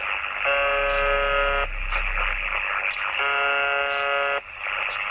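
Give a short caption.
The Russian shortwave station UVB-76, 'The Buzzer', on 4625 kHz, received in upper sideband on a CommRadio CR-1 receiver.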